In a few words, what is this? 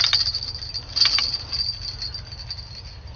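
fishing tackle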